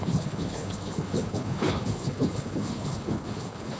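Pen writing on an interactive whiteboard's screen: faint short taps and scratches as each letter is drawn.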